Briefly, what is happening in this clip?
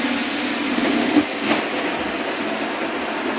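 iRobot Roomba 660 robot vacuum running: a steady hum from its vacuum motor and spinning brushes.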